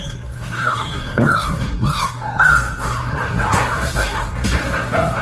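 Goldendoodle puppies whining in short high calls several times, the loudest a little under two and a half seconds in.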